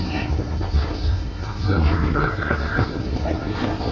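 Indistinct voices of people talking in the background, with short high chirping calls over them.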